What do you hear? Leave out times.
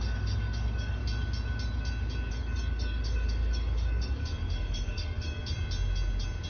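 Road traffic rumbling over the grade crossing.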